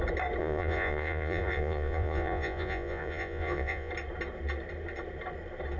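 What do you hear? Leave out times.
Lifted off-road truck crawling slowly over sand and rock, heard from a camera mounted on its side: a steady low engine and drivetrain rumble with frequent rattles and knocks from the body, cage and suspension.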